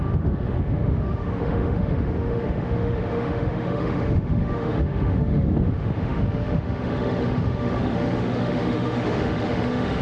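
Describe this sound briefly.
NOHAB diesel locomotive's EMD two-stroke V16 engine running under load as it hauls a passenger train in and past at close range, with the steady drone of the engine and the rumble of the train on the rails growing fuller as it comes alongside.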